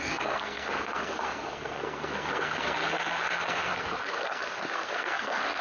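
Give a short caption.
Small waves lapping and washing on a sandy lagoon shore, a soft uneven rush that swells and fades.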